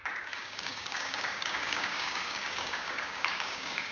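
An audience applauding, many hands clapping at once; it starts suddenly and keeps going steadily.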